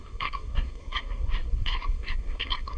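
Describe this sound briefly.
Eurasian coots calling.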